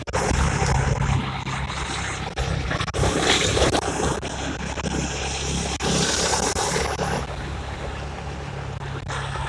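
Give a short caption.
Motorcycle engine running steadily while riding, under wind and road noise on the microphone.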